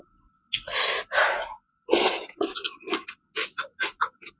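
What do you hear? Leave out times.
Close-miked eating sounds: wet chewing and lip smacks in quick clicks.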